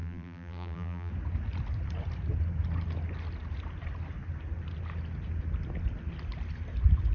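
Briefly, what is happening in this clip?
Horses wading through a river: water sloshing and splashing around their legs over a steady low wind rumble on the microphone.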